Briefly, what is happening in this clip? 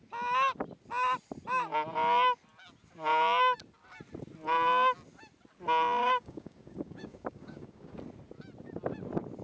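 Canada geese honking.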